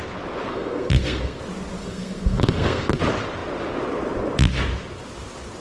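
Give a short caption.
Fireworks display: aerial shells firing and bursting in sharp bangs, some single and some in quick volleys of several, over a constant noisy background.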